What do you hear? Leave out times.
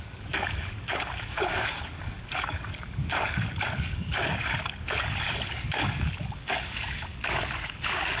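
Water splashing and sloshing as a person wades and works in shallow muddy water among grass.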